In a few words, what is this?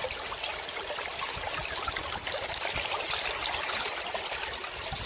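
river water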